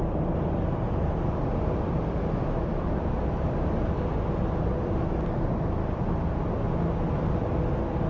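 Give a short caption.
An engine running steadily under way.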